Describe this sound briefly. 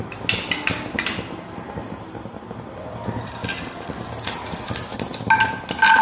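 Cashew nuts frying in hot ghee in a nonstick pan.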